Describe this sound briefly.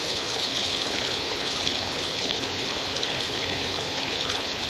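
Chopped onion, tomato and chillies sizzling steadily in hot oil in a non-stick pan while being sautéed, with a few light clicks.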